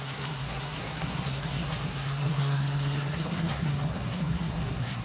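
Steady running, splashing water, growing a little louder about one and a half seconds in.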